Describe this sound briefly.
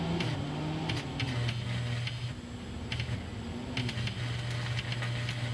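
Lincoln AC-225 arc welder running on a 12-volt-to-220-volt power inverter: a steady electrical hum with its cooling fan running, and scattered light clicks.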